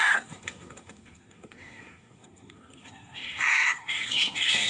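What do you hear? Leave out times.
House crows cawing while competing over food.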